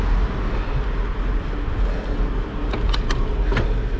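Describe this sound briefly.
Steady wind rumble on the microphone of a camera riding on a moving bicycle.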